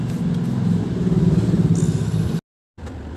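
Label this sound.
rumble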